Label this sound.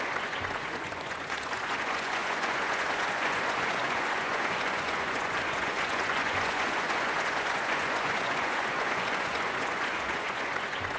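applause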